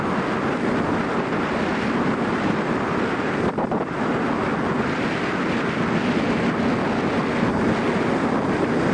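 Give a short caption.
Vehicle driving steadily at speed over a flat sand track: a constant rush of wind across the microphone mixed with driving and tyre noise.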